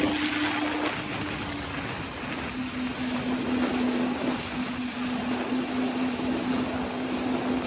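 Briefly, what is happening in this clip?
Jet ski engine running at speed.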